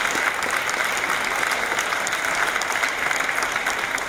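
Audience applauding: a dense, steady clapping, with a man's voice starting over it near the end.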